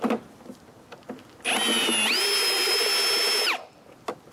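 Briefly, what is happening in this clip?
Cordless drill/driver backing screws out of a plastic housing.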